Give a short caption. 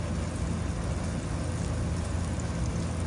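Chicken patty sizzling as it fries in oil in a non-stick pan, over a steady low hum.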